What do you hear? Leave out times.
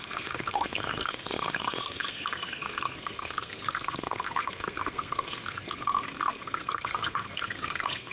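Water from a small fountain trickling and splashing over a rusty iron fitting, a steady stream of small bubbling, plinking sounds.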